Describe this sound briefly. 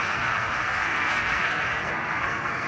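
A large flock of birds calling all at once: a dense, continuous din in which no single call stands out.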